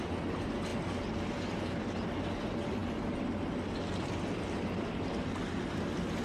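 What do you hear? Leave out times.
Seawater washing and lapping against a harbour's concrete edge, a steady wash of noise with a low rumble underneath.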